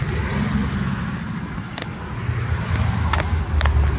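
Road traffic going past, a low rumble that swells in the second half, with a few sharp clicks over it.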